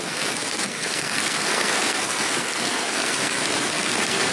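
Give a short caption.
Heavy rain falling in a storm, a steady dense hiss that swells louder for stretches, with wind.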